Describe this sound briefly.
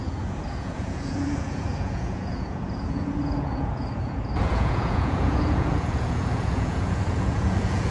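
Low steady rumble of a bulk carrier's engine as the ship moves slowly through a canal lock.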